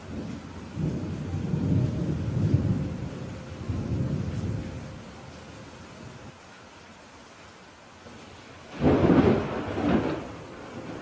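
Steady rain falling, with a low rolling rumble of thunder in the first half and a sudden sharp thunderclap about eight and a half seconds in, cracking twice before fading.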